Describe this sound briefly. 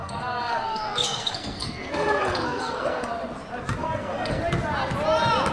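Basketball game in play on a hardwood gym court: the ball being dribbled and bouncing, with many short squeaks from sneakers on the floor. Voices from players, bench and crowd are heard throughout.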